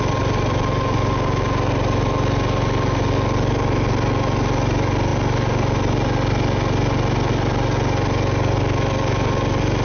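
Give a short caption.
Riding lawn tractor's newly swapped-in engine running steadily under way.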